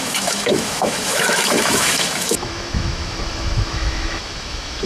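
A fish being landed with a net beside a rowboat: irregular splashes and knocks of the net, water and hull. About two and a half seconds in, these give way to a low rumble of wind and handling with a faint steady hum.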